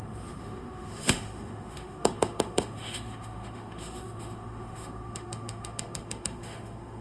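Fingers handling and tapping a Zuru Snackles toy capsule ball as it is turned over. There is one sharp tap about a second in, a quick run of four taps soon after, and a patter of faint ticks near the end, over a steady low hum.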